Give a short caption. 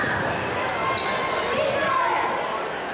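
Basketball bouncing on a hardwood gym floor during live play, amid many overlapping voices from the crowd and benches, echoing in a large gymnasium.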